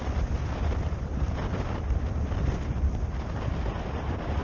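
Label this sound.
car horn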